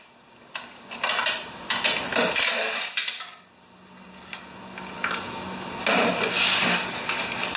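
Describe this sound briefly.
Cordless drill-driver running in short bursts, backing out bolts on top of a Tecumseh mower engine to get at its ignition coil, with clatter of metal tools and parts being handled.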